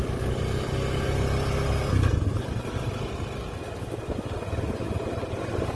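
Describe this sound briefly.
Four-wheeler ATV engine running just after starting.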